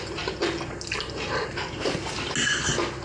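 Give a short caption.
Close-up eating sounds: noodles slurped and chewed, with a fork and spoon clinking and scraping on a plate. The slurps come as a few longer noisy bursts among many short clicks.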